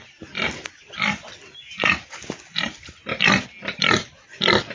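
Pigs grunting: a string of about ten short, rough grunts, roughly two a second.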